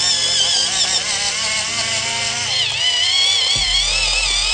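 Battery-powered electric pencil sharpener running with a pencil in it: a high motor whine that wavers in pitch as the blade shaves the wood, dipping briefly about three seconds in.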